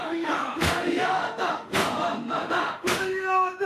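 A crowd of men doing matam, striking their chests together in a steady beat: three loud slaps a little over a second apart. Men's voices chant a mourning noha between the strikes.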